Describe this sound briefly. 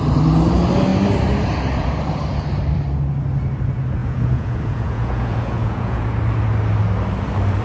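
Cars driving past one after another, their engines accelerating with rising pitch.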